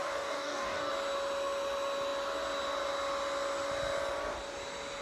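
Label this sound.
vacuum cleaner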